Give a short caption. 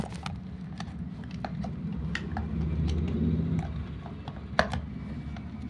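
Small plastic clicks, taps and scrapes of a toy RC tracked excavator being handled while its rechargeable battery and wire connector are fitted into the battery compartment, over a low background rumble.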